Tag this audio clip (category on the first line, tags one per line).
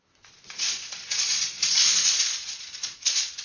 Sound effects > Objects / House appliances
clothes
opening
drying
metal
rack
jangle
aluminum